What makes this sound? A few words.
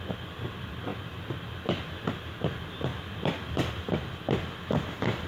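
footsteps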